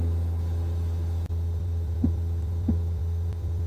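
A steady low electrical hum with two faint clicks a little past the middle.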